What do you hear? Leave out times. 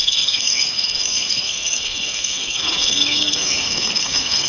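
Crickets chirping at night in repeated pulsed trills, over a steady high hiss.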